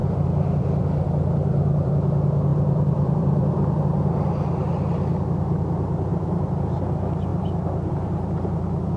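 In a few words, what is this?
engine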